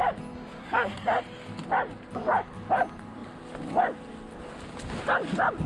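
Hunting dog giving ståndskall, the stand bark: about a dozen sharp barks, often in pairs, with a short pause partway through. This bark is the sign that the dog has found game and is holding it in one place.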